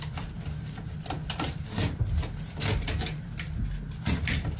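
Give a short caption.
Irregular small clicks and light clatter of metal model railway track and its small screws being worked loose with a screwdriver and handled, over a steady low hum.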